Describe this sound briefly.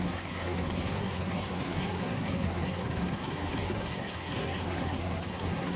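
Kubota DC-105X combine harvester's diesel engine running steadily under load as the machine cuts and threshes rice, a loud constant drone with a steady hum, dipping briefly a few times.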